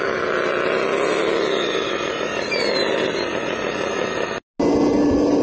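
Radio-controlled wheel loader running, its motor sound dipping and rising in pitch as it moves. After a sudden break near the end, a radio-controlled hydraulic excavator hums steadily as its bucket digs into soil.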